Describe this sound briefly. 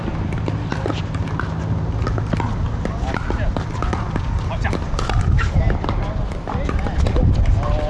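Irregular sharp pops of pickleball paddles striking plastic balls, many of them from neighbouring courts, with people's voices in the background.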